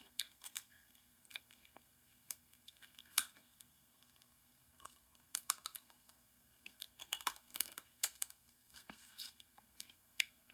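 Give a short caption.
Boiled snow crab leg and crawfish shells being cracked and picked apart by hand, with chewing. Irregular sharp cracks and clicks.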